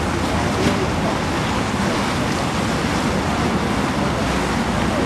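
Choppy sea water sloshing and washing around a small boat, with wind on the microphone and a low steady rumble underneath.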